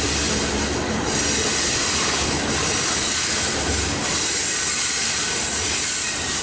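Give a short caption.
Union Pacific intermodal freight train rolling past: a steady, unbroken noise of steel wheels on the rails, strong in the high pitches, over a low rumble.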